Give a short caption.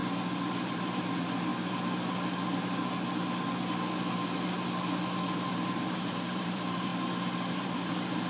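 Dazzini S625EGT wire saw running steadily through a cut: a continuous machine drone with a steady low hum and a thin, steady high whine.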